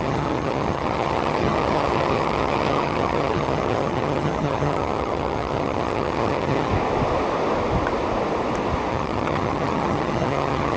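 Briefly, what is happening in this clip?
Sea surf washing steadily against rocks, with wind buffeting the microphone in short low gusts.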